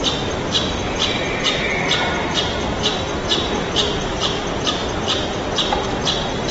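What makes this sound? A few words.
chirping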